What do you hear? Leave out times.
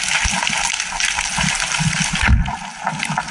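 Underwater recording.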